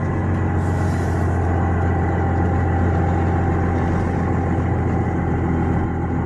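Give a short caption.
First-generation Cummins 5.9 L inline-six diesel in a Dodge pickup, running steadily as the truck drives slowly, heard from inside the cab.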